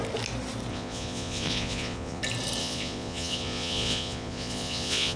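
Water running from a kitchen tap into a stainless steel sink for a few seconds midway, as chunks of raw fish are rinsed. Before it come a few light taps of a knife on a plastic cutting board as the fillet is sliced.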